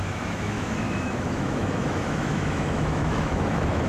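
Road traffic on a highway: a steady rush of passing vehicles with a low engine hum.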